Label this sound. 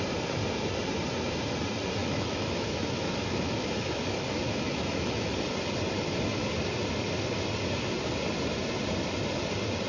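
stream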